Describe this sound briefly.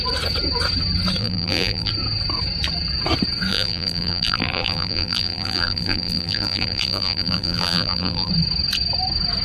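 A steady, high-pitched insect trill, with scattered clicks and smacks of close-up chewing and of fingers picking food from a steel plate.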